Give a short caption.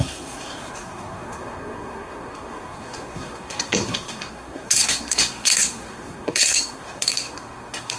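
A light knock as a wooden panel is set onto a glued box.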